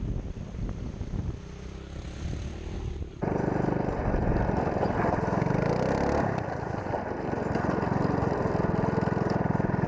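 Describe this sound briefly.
Go-kart's small engine running under throttle.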